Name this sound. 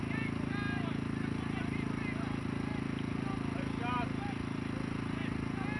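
shouting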